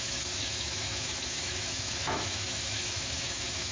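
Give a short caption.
Coated pieces of meat deep-frying in hot oil in a small pan: a steady, dense sizzle over a constant low hum.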